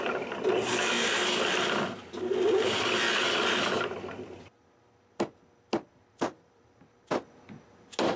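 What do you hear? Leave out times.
A guitar fret held against a spinning buffing wheel: a loud, even grinding rush in several passes with short breaks, as the fret's sharp ends are buffed smooth. After it stops, about six sharp taps follow as the fret is pressed back into its slot with a wooden dowel.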